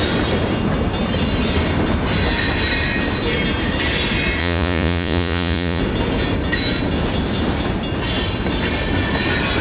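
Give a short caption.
Freight train boxcars and covered hopper cars rolling steadily past: a continuous rumble of steel wheels on rail with frequent clicks over the rail joints and on-and-off high-pitched wheel squeals.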